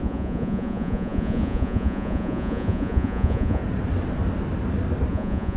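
Escalator and moving-walkway machinery running: a steady low rumble, with a humming tone that fades about halfway through.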